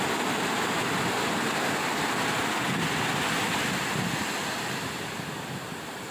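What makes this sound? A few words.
ocean waves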